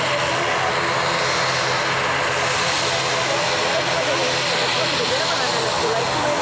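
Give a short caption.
Engines of a twin-engine airliner droning steadily as the plane comes in to land and rolls along the runway, a constant multi-tone hum. Voices of a watching crowd chatter over it.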